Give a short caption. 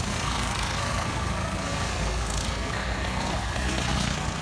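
Steady low rumble of a road vehicle running.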